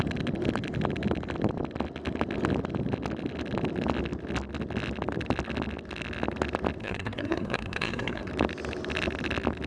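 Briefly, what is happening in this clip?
Bicycle rolling along a paved road, heard through a bike-mounted camera: steady tyre and road noise with constant small rattles and knocks, and some wind on the microphone.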